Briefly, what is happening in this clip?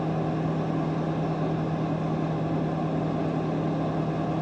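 Steady low mechanical hum, like an idling engine or machine, holding one pitch throughout.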